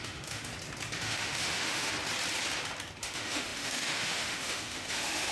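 Clear protective plastic film being peeled off a flat TV screen and bunched up, a dense crinkling and crackling that swells a few times.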